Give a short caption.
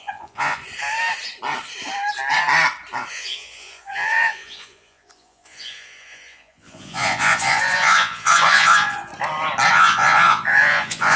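White domestic geese honking.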